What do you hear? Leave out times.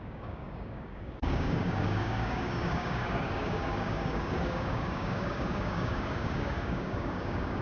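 Road traffic: cars, buses and trucks passing on a busy road, a steady wash of engine and tyre noise.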